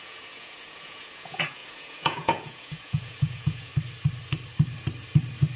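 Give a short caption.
Pestle pounding garlic, ginger and green chilies in a stone mortar.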